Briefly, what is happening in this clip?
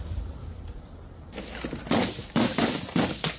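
Glass bottles breaking and being crushed.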